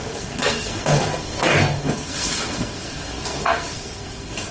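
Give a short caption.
Nail supplies and a plastic UV nail lamp being handled and set down on a table: a series of separate knocks and clatters.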